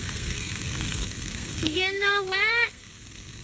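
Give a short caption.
Splash-pad fountain jets spraying and splattering onto wet pavement, a steady hiss.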